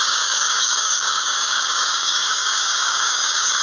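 Dental surgical handpiece running with a bur as it sections a horizontally impacted lower wisdom tooth: a steady high hiss with repeated short, high squeaks.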